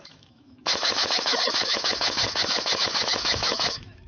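Airsoft electric gun (Amoeba AM-014 Honey Badger AEG) firing one continuous full-auto burst of about three seconds, roughly ten shots a second, starting about a second in and stopping just before the end.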